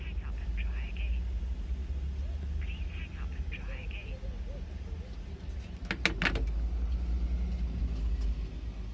Greater London, Vereinigtes Königreich - London - Inside the call box vis-à-vis St. Pancras after the 'In the Field' symposium
London - Inside the call box vis-à-vis St. Pancras after the 'In the Field' symposium.
'In the Field' - a symposium 'exploring the art and craft of field recording' - ended only a few minutes before. Presenters included Ximena Alarcón, Angus Carlyle, Des Coulam, Peter Cusack, Simon Elliott, Felicity Ford, Zoe Irvine, Christina Kubisch, Udo Noll – Radio Aporee, Cheryl Tipp, David Vélez, Chris Watson, and Mark Peter Wright.
[I used a Hi-MD-recorder Sony MZ-NH900 with external microphone Beyerdynamic MCE 82].
UK, 16 February 2013